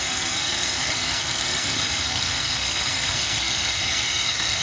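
Ryobi cordless drill running steadily at speed, its twist bit boring a hole through a metal awning pole.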